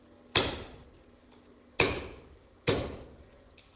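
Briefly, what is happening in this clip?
Hammer blows on a screwdriver driven into a car battery: five sharp strikes at an uneven pace, each with a short ringing decay.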